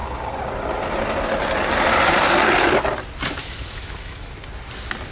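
Battery-powered RC toy monster truck running in sand: its electric motor whirring and wheels churning the sand, growing louder for about three seconds and then falling away, with a few light knocks after.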